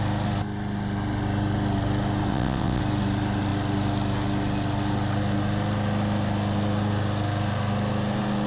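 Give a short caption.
Troy-Bilt TB230 21-inch mower's Briggs & Stratton engine running steadily while cutting grass.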